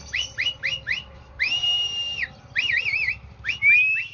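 Loud, shrill whistling: a quick run of short rising whistles, a long held whistle, a warbling whistle, then more rising whistles near the end.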